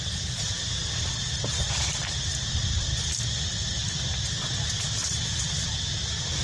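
Outdoor ambience: a steady high insect drone over a low rumble, with a few short crackles of leaves being handled, the loudest about halfway through.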